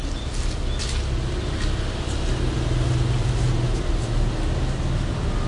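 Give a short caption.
A steady low rumble, with a few faint short clicks as a kitten eats rice off a plastic sheet.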